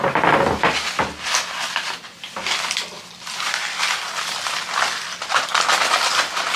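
Eating sounds close to the microphone: chewing and crunching of fries and sandwiches, with scattered short clicks and crackles from paper wrappers and packaging being handled.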